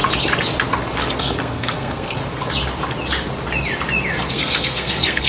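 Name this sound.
dog, birds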